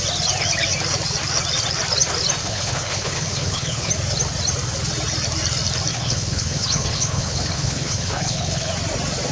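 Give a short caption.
Several birds calling in short, scattered high chirps and trills.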